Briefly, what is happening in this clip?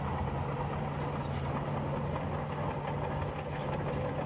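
Heavy diesel earthmoving machine engine running hard, with a steady low drone.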